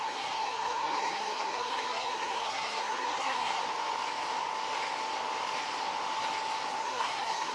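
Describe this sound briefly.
NJP-400 automatic capsule filling machine running in production: a steady hiss with a constant high whine over it.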